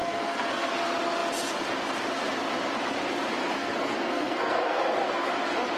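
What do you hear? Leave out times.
CSX diesel freight train sounding its locomotive horn as it comes through.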